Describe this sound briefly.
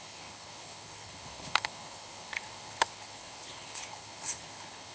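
Barbed wire and tie wire being fastened by hand to a steel star picket: a few sharp metallic clicks.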